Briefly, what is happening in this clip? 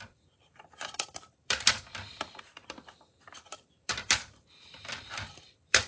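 Hard plastic PSA graded-card slabs clacking against one another as they are handled and set down one after another.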